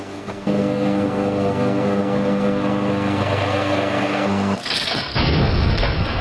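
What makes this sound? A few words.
lawnmower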